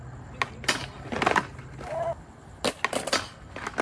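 Skateboard wheels rolling on concrete, with a series of sharp wooden clacks and knocks from boards popping and landing, the thickest cluster about one and a half seconds in and a few more around the three-second mark.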